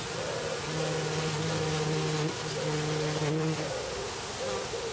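A flying insect buzzing close by: a low, steady buzz starts about a second in, breaks off for a moment, and stops just before four seconds in. A fainter, higher wavering buzz runs under it.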